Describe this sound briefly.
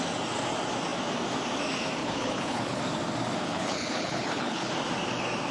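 Several go-kart engines running and revving as the karts lap an indoor track hall, a steady loud din whose pitch keeps rising and falling.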